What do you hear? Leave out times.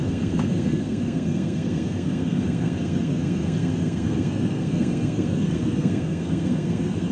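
Airliner cabin noise in flight: the engines and rushing air make a steady low rumble inside the cabin, with a faint steady high whine above it.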